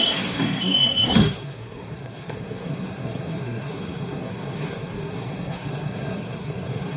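LRT train door-closing warning beeping twice in a high steady tone, then the sliding doors shutting with a thud about one and a half seconds in. A steady hum follows, and a descending chime begins at the very end.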